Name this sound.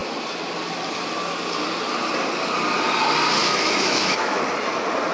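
noise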